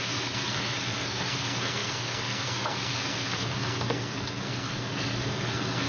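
Onions, peas, corn and spices frying over high heat in a stainless steel sauté pan, a steady sizzle, while a slotted spatula stirs them with a few light scrapes against the pan.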